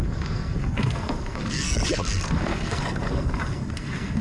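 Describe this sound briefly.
Wind rumbling on the microphone aboard a kayak on open water, with water sloshing against the hull and a few small knocks.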